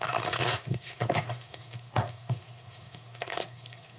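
A deck of tarot cards being shuffled by hand: a rustling run of cards sliding through the hands in the first second, then a few short flicks and clicks, with one sharp click a little after two seconds in.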